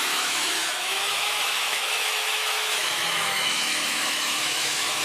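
Corded power saw cutting a wooden sheet, running loud and steady with a slight shift in pitch partway through.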